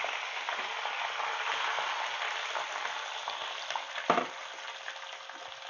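Sliced green chillies frying in sesame oil in a pan: a steady sizzle that slowly fades, with one brief knock a little over four seconds in.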